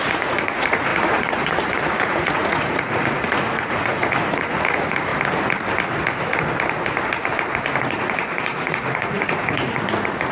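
Audience applauding, a dense steady patter of many hands clapping that thins out near the end.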